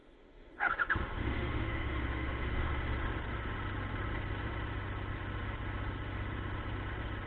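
Motorcycle engine starting about half a second in, with a brief starter whine as it catches, then settling into a steady idle.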